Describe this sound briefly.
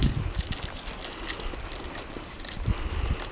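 Lengths of metal chain hanging from a horse's harness jingling and clinking irregularly as the horse walks, with a few low thumps.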